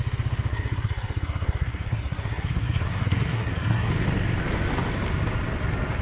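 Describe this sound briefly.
KTM 390's single-cylinder engine running as the motorcycle rides along, a steady loud rumble throughout.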